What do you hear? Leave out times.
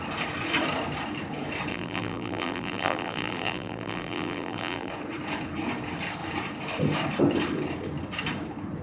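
Manual chain hoist being worked by hand.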